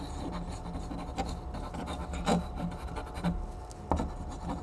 Sound effects > Objects / House appliances
OBJWrite-Blue Snowball Microphone, MCU Quill, Pen, Writing Nicholas Judy TDC
A quill pen writing.